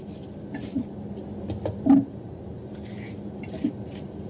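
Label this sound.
kitchen utensil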